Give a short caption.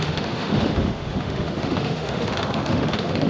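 Steady rushing noise of riding a bicycle through city streets, with wind on the microphone and street traffic mixed in, and a few faint rattling clicks.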